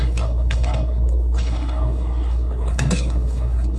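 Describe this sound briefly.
Close-up chewing and mouth smacking while eating chicken and rice in gravy, with scattered small clicks from a fork on a plate.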